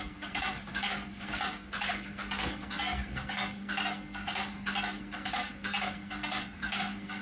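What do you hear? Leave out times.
Casablanca ceiling fan running.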